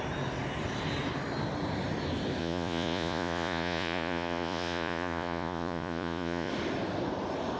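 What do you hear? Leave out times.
Aero L-39 Albatros's single turbofan jet engine running at taxi power.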